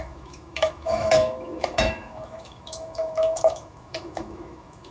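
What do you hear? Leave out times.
Slotted spoon tapping and scraping in an enamelled pot of sugar syrup as soaked gulab jamuns are lifted out, with syrup dripping. Scattered soft clicks and taps.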